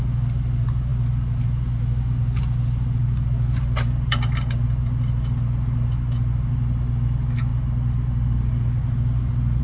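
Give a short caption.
A steady low hum.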